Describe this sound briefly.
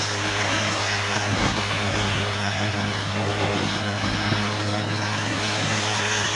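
Motorboat engine running at a steady speed, a continuous low hum, with wind noise on the microphone and the rush of water.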